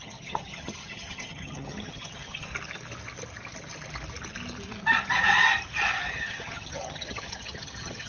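Water pouring and splashing steadily into a koi pond. About five seconds in, a loud pitched call lasting about a second, in two parts, rises over it.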